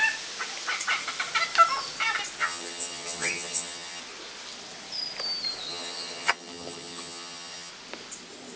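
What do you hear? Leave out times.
Honeyeaters calling.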